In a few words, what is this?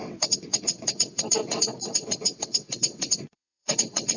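computer keyboard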